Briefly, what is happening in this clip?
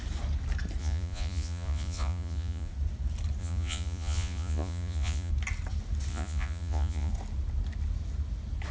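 Dog gnawing a raw bone: irregular clicks, crunches and scrapes of teeth on bone throughout, over a steady low hum.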